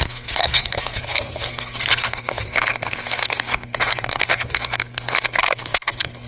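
Dense, irregular scraping and knocking from a GoPro camera strapped to a Boston terrier's head, the housing and strap rubbing and bumping as the dog moves about. A steady low hum sits underneath and stops shortly before the end.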